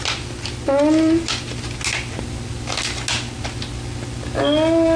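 A plastic blind-bag packet holding a Lego minifigure being pulled and torn open by hand, with scattered sharp crinkles and clicks. A child gives two short hummed notes, about a second in and again near the end.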